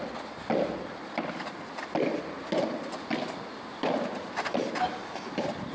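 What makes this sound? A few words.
impacts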